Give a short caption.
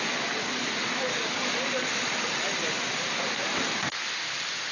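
Steady rain falling on wet pavement, an even hiss.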